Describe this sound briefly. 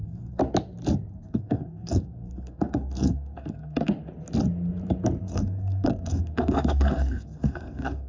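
Crunchy slime packed with foam balls being squeezed, pressed and poked by hand, giving irregular sticky clicks, pops and crunches.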